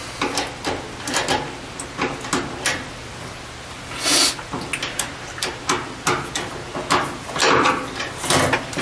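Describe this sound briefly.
Irregular clicks, knocks and short scrapes of a hand and a screwdriver working at an electric dryer's power-cord terminal block.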